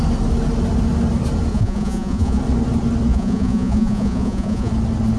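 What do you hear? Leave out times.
Scania N230UB OmniCity bus's five-cylinder diesel engine and drivetrain heard from inside the cabin while the bus is under way.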